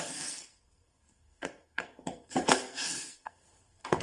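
Tool and handling noise at a plastic air filter housing cover as its Torx screws come out. A short scraping, rushing burst comes at the start, then a run of sharp clicks and taps from about halfway through.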